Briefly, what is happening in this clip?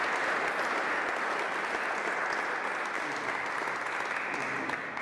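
Audience applauding, many hands clapping at once.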